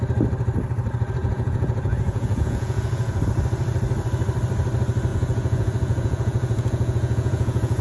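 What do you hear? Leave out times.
Yamaha Grizzly 700 ATV's single-cylinder engine idling steadily.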